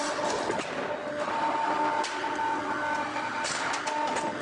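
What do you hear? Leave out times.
1600-ton hot forging hydraulic press at work: a steady mechanical din with a whine held on two pitches that fades in and out, broken by several sharp clicks and knocks.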